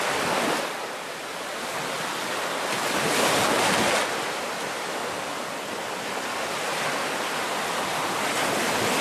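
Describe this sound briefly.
Black Sea surf washing onto a beach.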